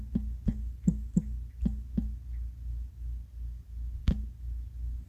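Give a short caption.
Typing on a phone's on-screen keyboard: short taps in irregular quick runs.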